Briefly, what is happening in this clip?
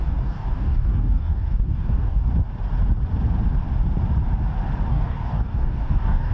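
British Army Land Rover Defender (Wolf) utility vehicles driving in convoy, their diesel engines running steadily with a heavy low rumble as they approach and pass.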